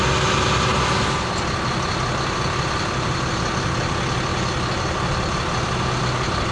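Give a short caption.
Ford F750 bucket truck's engine running steadily while its Altec aerial boom is worked.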